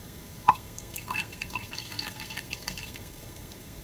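Hydrochloric acid dripping into a glass test tube of deep-blue ammoniacal copper sulfate solution: one faint drip a little under a second in, then about two seconds of soft, irregular crackling ticks as the acid reacts with the ammonia and gives off dense ammonium chloride vapour.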